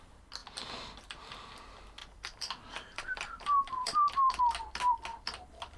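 Plastic string winder cranking a Les Paul's tuner as a new string is wound on, giving a quick run of sharp clicks, about three or four a second. A short falling whistle-like tone runs through the middle, and there is a brief scrape near the end.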